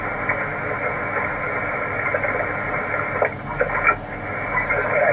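HF transceiver's receiver audio in SSB mode as the tuning knob is turned: a steady hiss of band noise, with a few crackles about three seconds in and a short burst of garbled, off-tune signal near the end.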